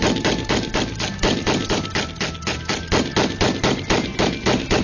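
Rapid automatic gunfire in one long, even burst of about four shots a second.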